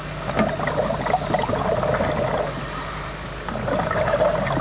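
Underwater scuba breathing sounds: bubbles gurgling and crackling from divers' regulators, swelling in two bursts of exhaled bubbles about a second apart.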